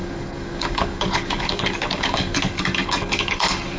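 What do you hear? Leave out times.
Typing a password on a computer keyboard.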